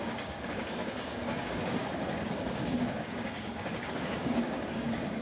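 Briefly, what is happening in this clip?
Blue LHB passenger coaches of an express train passing close at speed.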